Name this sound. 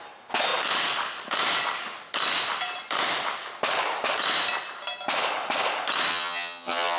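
revolver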